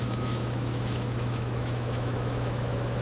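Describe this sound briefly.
A steady low hum runs under faint rustling and a few light clicks, as German Shorthaired Pointer puppies scuffle and wrestle in dry straw.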